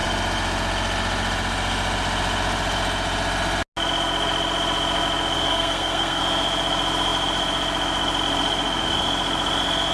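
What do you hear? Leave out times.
JLG 450AJ articulating boom lift's Deutz diesel engine running steadily.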